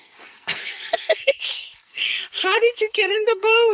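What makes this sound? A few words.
splashing water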